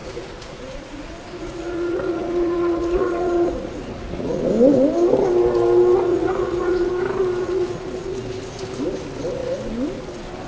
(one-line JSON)
{"title": "Funchal, Residencial Pina - powerboats", "date": "2015-05-03 11:04:00", "description": "sounds of jetboat engines in the marina spreading all over the city.", "latitude": "32.66", "longitude": "-16.91", "altitude": "89", "timezone": "Atlantic/Madeira"}